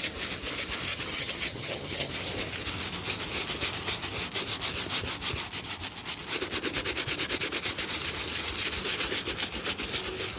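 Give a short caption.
Fast, steady rubbing strokes worked over a shoe by a cobbler.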